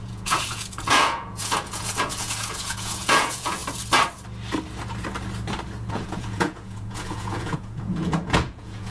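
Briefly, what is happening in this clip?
Aluminium foil being pulled off the roll, torn and crinkled as it is pressed into a baking pan, with a few knocks of the pan. A steady low electrical hum runs underneath.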